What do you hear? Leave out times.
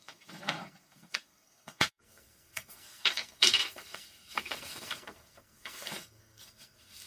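Bamboo being handled and worked: an irregular run of knocks, clacks and scrapes.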